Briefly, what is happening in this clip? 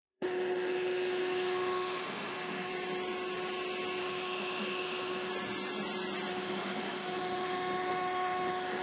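Vacuum transfer machine running steadily while it empties pickled carrots and brine onto a stainless-steel chute: a loud, even machine noise with a constant hum.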